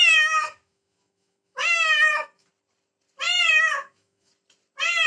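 White domestic cat meowing four times, evenly spaced about a second and a half apart, each meow drawn out with its pitch rising and then falling: distress cries at being bathed.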